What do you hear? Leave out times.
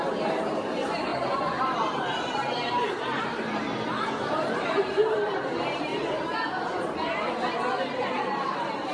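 Many people chattering at once in a large indoor hall, overlapping voices with no single clear speaker, steady throughout.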